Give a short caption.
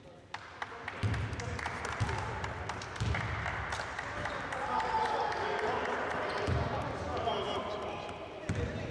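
Basketball being dribbled on a hardwood court, repeated bounces echoing in a large, near-empty arena, mixed with players' voices calling out on court.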